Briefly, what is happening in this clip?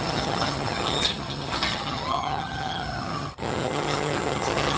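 Amusement-park din: a steady rumble of roller-coaster rides and crowd.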